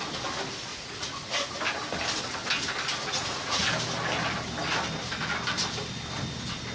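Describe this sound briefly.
Kegel Pin Shine bowling-pin cleaning machine running, with a steady hiss and frequent knocking and clattering as the pins are handled.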